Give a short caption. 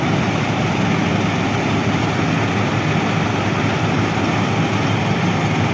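Plasser India FRM-85F track formation rehabilitation machine working, a loud, steady machine noise of engines and moving machinery that holds even throughout.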